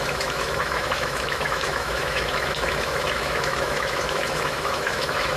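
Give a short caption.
Duck karahi cooking under the lid of an iron karahi on a gas burner, bubbling and crackling steadily.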